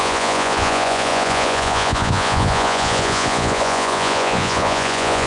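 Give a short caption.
Steady rush of water running and falling inside a cave, with a few dull low bumps.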